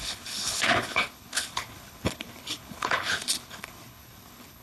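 A few scattered light knocks and taps on a hardwood floor, the two sharpest about a second in and about three seconds in.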